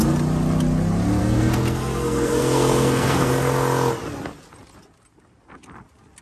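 Pickup truck engine revving hard at full throttle as it climbs a steep sand dune; the revs rise, hold high, then fall away abruptly about four seconds in.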